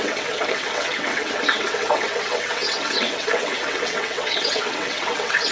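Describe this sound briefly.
Steady hissing background noise, with faint rustling and scraping as hands press the ficus's roots against a rock.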